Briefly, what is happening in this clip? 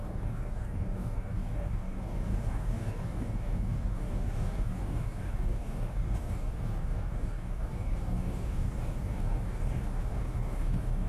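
Steady road and engine noise heard from inside a moving car's cabin.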